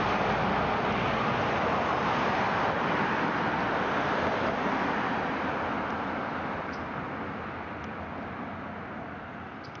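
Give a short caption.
Pierce tiller ladder fire truck responding.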